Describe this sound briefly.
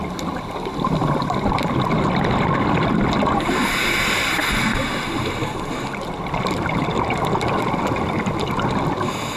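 Scuba breathing through a regulator underwater: a short hiss on each inhale.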